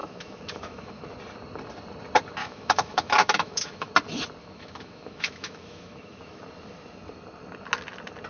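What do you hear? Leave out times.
Clay pot of rice porridge simmering on a cassette gas stove, with a steady hiss.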